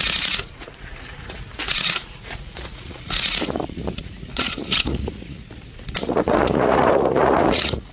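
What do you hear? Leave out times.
Airsoft gun firing in rapid full-auto bursts.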